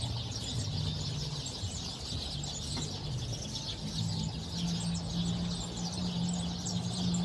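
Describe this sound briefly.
Dense, unbroken chorus of a large mixed flock of small songbirds, house sparrows among them, chirping as they gather in a tree to roost for the night.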